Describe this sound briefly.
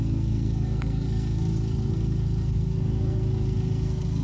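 An engine running at a steady speed, an even drone whose pitch and loudness do not change.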